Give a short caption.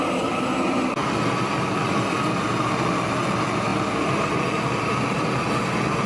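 Large propane torch burner running with a steady rushing hiss of the flame as it scorches end-grain pine floor blocks.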